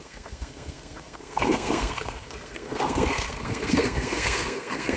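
Hose pipe water spraying onto a rhino's hide, starting about one and a half seconds in and growing stronger and weaker several times, over wind rumbling on the microphone.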